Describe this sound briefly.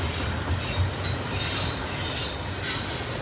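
Double-stack intermodal container cars rolling past on the main line, a steady low rumble of wheels on rail. Short spells of high-pitched wheel squeal come through now and then.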